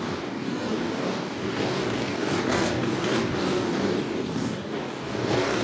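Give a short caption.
A pack of chopper motorcycles riding by, their engines running loud and continuous.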